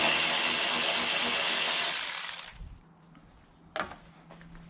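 Cordless power tool running steadily for about two and a half seconds and then fading out as it backs out a bolt on the BMW E92 335i's front strut brace. About four seconds in there is a single short knock.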